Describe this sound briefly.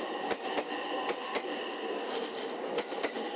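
JR West 227 series electric train pulling away: its motors whine and climb in pitch as it gains speed, and the wheels click steadily over the rail joints.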